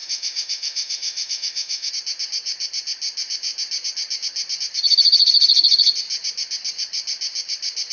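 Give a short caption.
Cicadas chorus steadily throughout, a dense pulsing high-pitched buzz.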